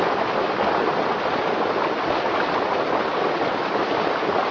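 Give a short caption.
Steady rushing of flowing water, an even hiss with no distinct strokes.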